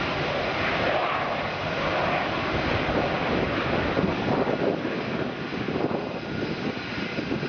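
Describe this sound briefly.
Airliner jet engines running at taxi power: a steady rumble and hiss with a faint high whine.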